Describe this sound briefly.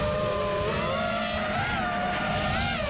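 Brushless DRP New Yorker motors spinning Gemfan Hulkie 5-inch props on a 6S FPV racing quadcopter, whining with a pitch that rises and falls constantly as the throttle changes.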